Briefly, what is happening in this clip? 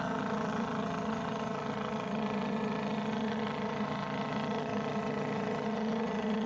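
Ford 6.0 Powerstroke V8 turbo-diesel held on the rev limiter during a burnout, running loud at a steady high pitch.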